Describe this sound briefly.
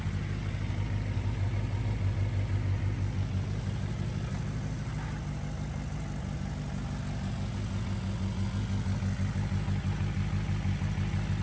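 Suzuki Bandit 400V's inline-four engine idling steadily through a Yoshimura aftermarket muffler.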